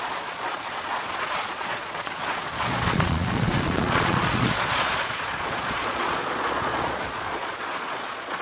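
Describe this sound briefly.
Steady hiss and scrape of skis sliding on snow.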